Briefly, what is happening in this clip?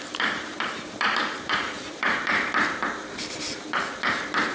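Chalk writing on a blackboard: a long run of sharp taps and short scratches in quick irregular clusters as each letter is struck and drawn.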